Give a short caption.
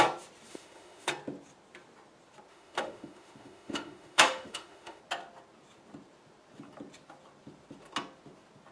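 Irregular metal clicks and clinks from the underside mechanism of a Pfaff 1245 industrial sewing machine, as its parts are handled with a screwdriver and by hand.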